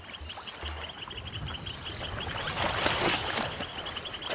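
Water splashing as rhesus macaques swim and tussle in a pool, loudest about three seconds in and again near the end, over a steady rapid chirping of insects.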